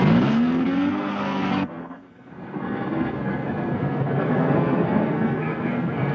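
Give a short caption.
A few sharp knocks.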